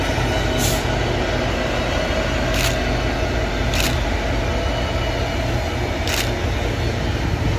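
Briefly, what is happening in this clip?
Four Class 66 diesel-electric freight locomotives working in multiple, their diesel engines running as they pass.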